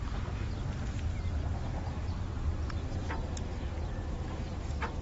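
Steady low rumble, with a few faint, short clicks and knocks as plastic hose fittings are pushed onto a small 12 V pump and the pump is handled.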